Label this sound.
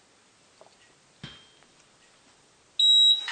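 stirring pot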